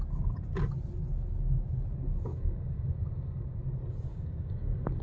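A moving car heard from inside the cabin: a steady low rumble of engine and road, with a couple of faint short ticks.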